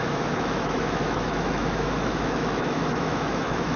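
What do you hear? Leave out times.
Steady cabin noise of an airliner in flight, engines and rushing air heard from inside at a window seat.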